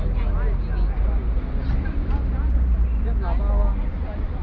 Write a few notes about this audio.
At the intersection, Traffic Sound, Bell tower, Ship's whistle sound, Very many people and tourists, Binaural recording, Zoom H6+ Soundman OKM II